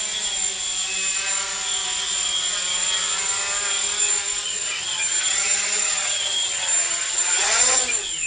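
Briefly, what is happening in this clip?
Micro quadcopter (RC Logger Eye One Xtreme on a carbon fiber frame with RcTiger brushless motors and 6x2 carbon fiber props) flying, its motors and props making a buzzing whine whose pitch rises and falls as it manoeuvres.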